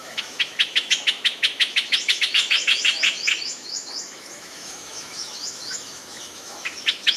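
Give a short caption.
Streak-eared bulbul calling.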